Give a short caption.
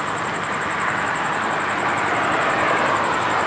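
Road traffic on a multi-lane city street.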